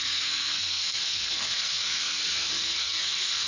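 Turmeric-coated chicken pieces sizzling steadily in hot oil in a wok while being turned with a metal spatula, frying until crisp.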